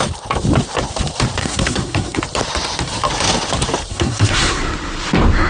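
Footsteps climbing the stairs of a lookout tower: a quick, irregular run of knocks and taps, with one louder thump about five seconds in.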